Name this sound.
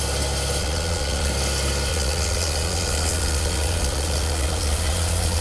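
truck engine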